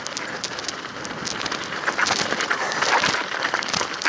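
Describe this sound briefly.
Mountain bike tyres rolling over icy, crusted snow.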